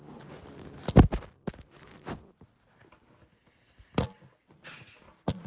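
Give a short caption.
A series of knocks and thumps with rustling, as the filming phone is handled and bumped against the bedding.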